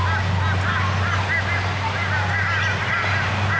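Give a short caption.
Birds calling repeatedly, including crow-like cawing and a run of rapid chattering notes.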